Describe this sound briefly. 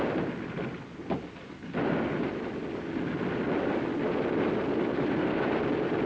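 Rumbling battle noise of small-arms fire, swelling and fading.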